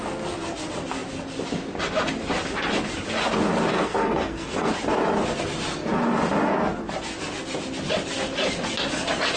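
Short, chopped strokes of a brush scrubbing thick oil paint onto stretched canvas, a series of scratchy rubs that grow louder between about three and a half and six and a half seconds in.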